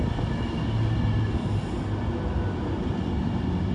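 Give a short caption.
Avanti West Coast Class 390 Pendolino electric train running slowly into the platform, wheels and brakes squealing as it slows, the noise gradually dying away.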